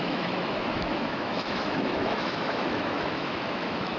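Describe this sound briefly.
River rapids: steady rushing of whitewater.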